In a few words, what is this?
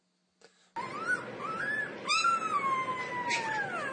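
puppy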